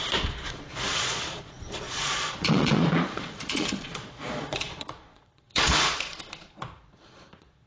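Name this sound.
nail gun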